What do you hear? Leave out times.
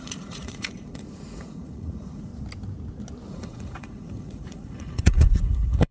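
Wind and handling noise on a body-worn camera's microphone: a low rumble with scattered light clicks and ticks.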